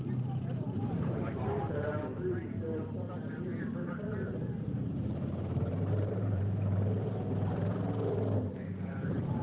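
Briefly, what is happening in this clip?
Engines of full-size demolition derby cars running and revving on a dirt arena, a loud, steady drone whose pitch shifts now and then.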